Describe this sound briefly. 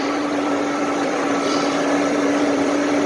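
Vertical lathe running with its table turning a large steel shaft while a bearing seat is machined: a steady hum under the noise of the cut.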